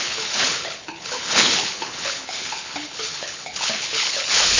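Clear plastic poly bag crinkling and rustling in irregular bursts as a garment is pulled out of it.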